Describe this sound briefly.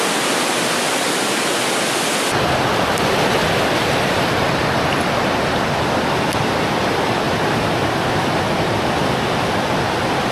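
Steady rushing water of a river, a dense even hiss with no pauses. Its tone and loudness shift abruptly a few times, as at cuts between shots.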